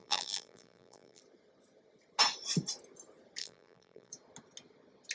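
A kitchen knife and cut apple cubes being handled on a bamboo cutting board: a few short knocks and clicks, the loudest cluster about two and a half seconds in.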